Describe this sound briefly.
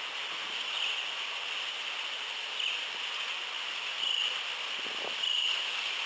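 Short bird chirps, about a dozen at irregular intervals.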